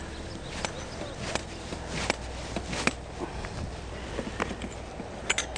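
Scattered light knocks and clicks, a few seconds apart, from an angler stepping about on a metal fishing platform and handling his gear, over a low steady outdoor rumble.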